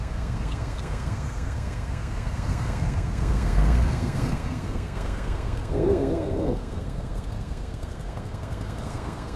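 Strong wind buffeting the microphone over the steady noise of a congested street of idling cars and motorcycles, with a gust about three and a half seconds in. A brief wavering voice calls out about five and a half seconds in.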